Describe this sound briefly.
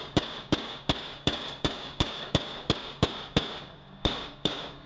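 Hammer blows on a bushing driver, driving a tight bushing into a 6L80E transmission hub.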